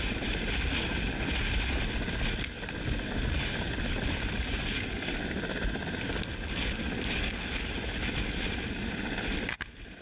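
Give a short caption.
Helicopter hovering close overhead: steady, loud rotor and engine noise, with the rotor downwash buffeting the microphone.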